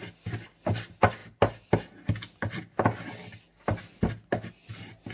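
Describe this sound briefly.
Pestle pounding pepper and sea salt in a wooden mortar.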